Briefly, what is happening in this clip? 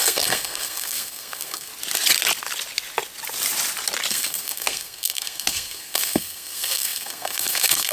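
Terävä Skrama 240 carbon-steel machete chopping through branches and a sapling.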